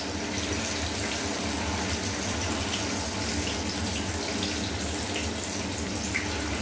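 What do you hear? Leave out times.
Marinated chicken pieces shallow-frying in hot oil in a pan.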